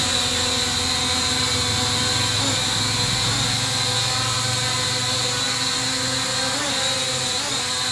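Small JY019 quadcopter drone in flight, its propellers whining steadily with a few brief wavers in pitch.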